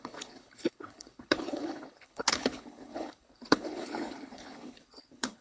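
A scattering of sharp knocks and clicks, about half a dozen, with rustling noise between them.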